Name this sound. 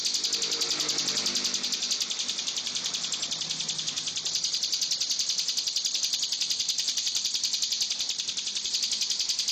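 prinia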